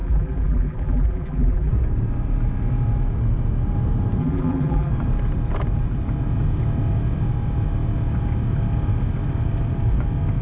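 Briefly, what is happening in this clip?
Airbus A350-900's Rolls-Royce Trent XWB engines at takeoff thrust, heard inside the cabin: a loud, steady roar with several steady whining tones over a low rumble from the wheels on the runway.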